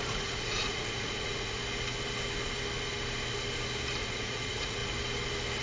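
Steady low electrical hum and hiss of room tone, with a brief noise at the very start.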